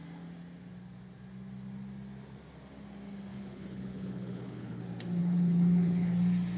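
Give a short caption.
A motor vehicle's engine running.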